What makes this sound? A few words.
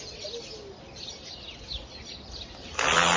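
drill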